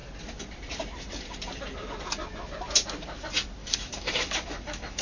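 Domestic chickens settling on their roost, giving soft, low clucks, against a busy scatter of short high ticks.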